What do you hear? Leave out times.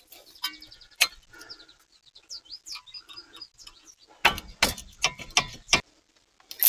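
Ratchet wrench at work on the brake caliper bolts: a handful of separate clicks.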